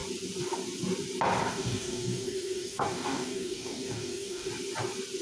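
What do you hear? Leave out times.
Kitchen knife cutting through a cooked egg omelette onto a cutting board: a string of light taps and clicks.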